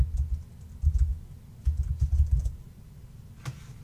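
Typing on a computer keyboard: quick runs of keystrokes that come through mostly as dull low thumps, in three short bursts that stop a little under three seconds in.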